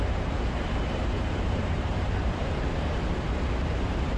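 Steady deep rumble of a roll-on/roll-off ferry's engines.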